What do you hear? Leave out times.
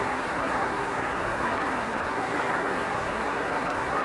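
A shallow mountain stream rushing steadily over rocks, an even, unbroken rush of water.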